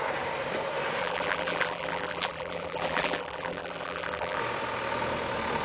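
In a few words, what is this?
diesel engine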